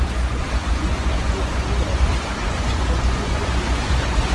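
Harbour ambience: a steady low rumble under an even background hiss, with faint distant voices.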